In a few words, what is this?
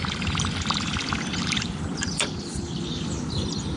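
water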